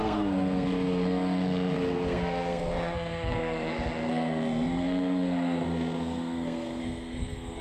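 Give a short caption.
Propeller and motor of a large radio-controlled Hangar 9 Timber 110 plane flying overhead: its pitch wavers and fades as it moves away.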